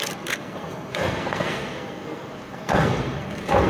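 Sharp snaps and thuds of a karate team kata: uniforms cracking and bare feet striking the mat in sync with the techniques. A quick cluster right at the start and one about a second in, then two heavier thuds about three seconds in and near the end, each echoing in the hall.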